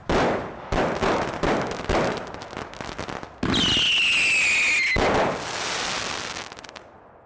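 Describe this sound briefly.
A 35-shot, 500 g consumer fireworks cake firing: rapid sharp shots and aerial bursts come in several volleys with short pauses between them.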